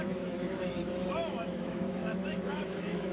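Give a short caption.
Engines of 2.5-litre class racing hydroplanes running at racing speed: a loud, steady engine drone whose pitch wavers slightly.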